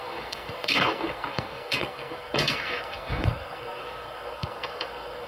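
A handful of scattered sharp clicks and a soft low knock over quiet room tone, the sharpest click a little under two and a half seconds in, with a faint steady high-pitched tone underneath.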